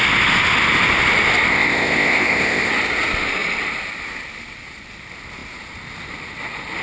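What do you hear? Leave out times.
Snowboard sliding and carving down a groomed snow run: a steady scraping hiss of the board's edges on the snow, swelling and fading through the turns, with wind rushing over the camera microphone.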